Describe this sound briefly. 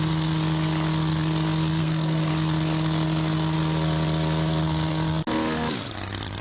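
Stihl KM131 petrol combi-engine driving a long-reach hedge trimmer attachment, running at high throttle with a steady note while the blades cut the hedge.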